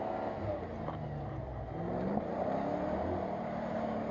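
Land Rover Discovery engine revving up and down under heavy load as the 4x4 works its way through deep mud ruts, the pitch rising and falling several times.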